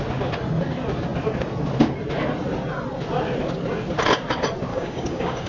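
A few sharp metallic clicks and knocks from suspension parts being handled, one strong one about one and a half seconds in and a cluster of them about four seconds in, over a steady workshop background noise.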